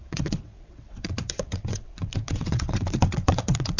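Typing on a computer keyboard: a quick run of key clicks, a short lull about a second in, then fast, continuous typing.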